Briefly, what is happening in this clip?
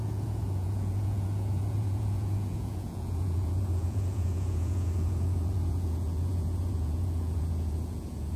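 New Holland combine harvester's diesel engine running steadily while it unloads wheat grain through its auger spout.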